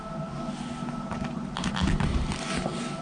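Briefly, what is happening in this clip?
Small file scraping the rough edges and stray strands off a 3D-printed wood-fill PLA game piece.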